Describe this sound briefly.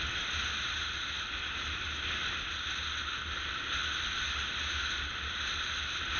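Motorcycle riding at speed, wind rushing over the camera with the engine running underneath as a steady noise.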